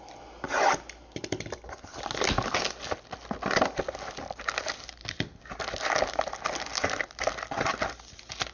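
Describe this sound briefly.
The plastic wrapping and packaging of a trading card box being torn open and crinkled, with the foil card packs handled.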